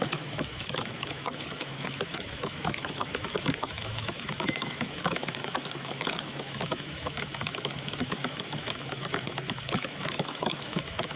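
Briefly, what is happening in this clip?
Steady rain pattering, a dense run of irregular drop ticks over an even hiss.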